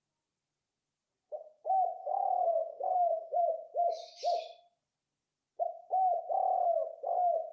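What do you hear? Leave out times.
Spotted dove (balam, tekukur) cooing.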